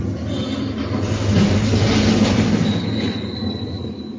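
Loud rumbling noise of a passing vehicle, swelling about one and a half seconds in and fading away, with thin high squealing tones in the second half.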